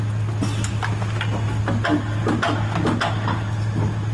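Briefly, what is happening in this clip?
Plastic injection moulding machine running with a steady low hum.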